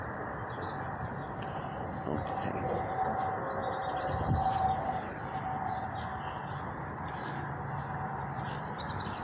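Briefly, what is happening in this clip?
Birds chirping and singing almost without a break over a steady low background noise.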